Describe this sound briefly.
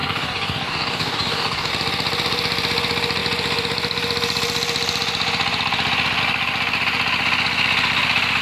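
Single-cylinder diesel engine of an ACI two-wheel power tiller running steadily under load while tilling a flooded paddy field.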